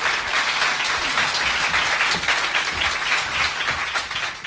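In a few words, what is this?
audience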